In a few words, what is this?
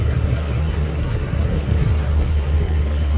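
traffic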